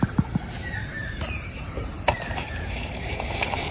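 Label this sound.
bird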